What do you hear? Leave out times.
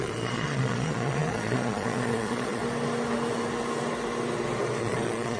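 Hand-held immersion (stick) blender running in a pot of cooked lentil soup, puréeing it into a cream: a steady motor hum that changes a little as it works through the soup.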